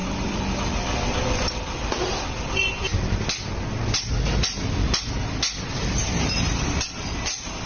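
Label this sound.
metal parts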